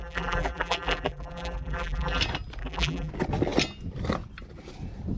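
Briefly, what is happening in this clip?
A box cutter slicing through filament packing tape and a cardboard box, with crackling, tearing and scraping of the cardboard as the box is opened and a few sharper knocks.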